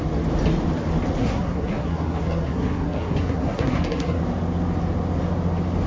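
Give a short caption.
Diesel engine of a double-decker bus heard from the lower deck.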